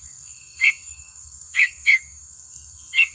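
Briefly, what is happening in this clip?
Young yellow-vented bulbul (trucukan) calling.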